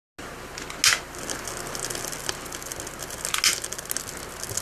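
Wood fire burning, crackling faintly with small clicks, and the logs popping sharply twice, about a second in and again about two and a half seconds later.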